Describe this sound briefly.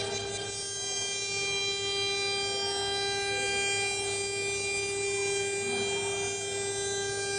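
CNC router spindle whining steadily at one constant pitch while engraving aluminum.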